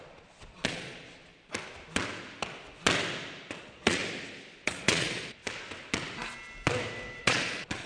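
Pad work: a kickboxer's gloved strikes landing on the coach's hand pads, about a dozen sharp smacks at an uneven pace, some in quick pairs, each one echoing.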